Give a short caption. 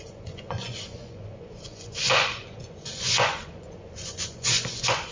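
Kitchen knife chopping unripe mango on a cutting board.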